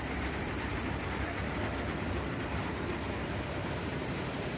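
Combine harvester running stationary with its threshing mechanism and straw walkers engaged at full working speed: a loud, steady mechanical rumble that does not change.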